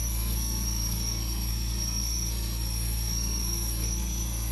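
High-speed power carver with a tiny pointed carbide finishing burr, whining steadily as it cuts outline grooves in wood. The high-pitched whine sags slightly under load for a couple of seconds, then comes back up.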